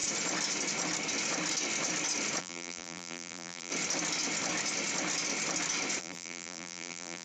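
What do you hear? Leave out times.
Four-die, four-blow cold heading machine running: a loud, steady, rapid metallic clatter of its die strokes and transfer mechanism.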